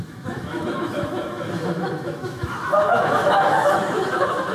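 Lecture-hall audience laughing at a pun, the laughter growing loudest about three seconds in.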